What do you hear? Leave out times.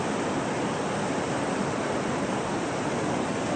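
Fast river water rushing over and around boulders: a steady, even rush that does not change.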